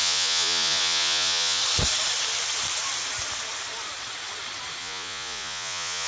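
Steaks sizzling on a hot Blackstone flat-top gas griddle: a steady, high-pitched hiss, a little softer midway and swelling again near the end, with one soft knock about one and a half seconds in.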